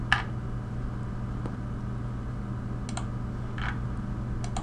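Computer mouse clicking, five or six separate clicks with a quick pair near the end, over a faint steady low hum.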